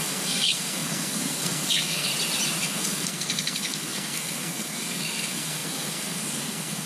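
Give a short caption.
Small songbirds chirping and calling in short bursts and brief trills, over a steady low outdoor rumble.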